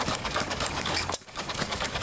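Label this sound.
gas engine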